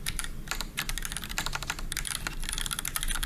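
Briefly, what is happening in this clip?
Continuous fast typing on a KBD8X MKII mechanical keyboard in a full polycarbonate case, with brass plate, Gateron Yellow linear switches and GMK keycaps: a dense, unbroken run of keystroke clacks. The polycarbonate case gives a lower-pitched, hollow sound.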